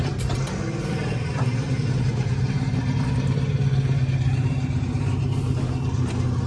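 Air-cooled flat-four engine of a split-window Volkswagen bus idling steadily, a little louder in the middle.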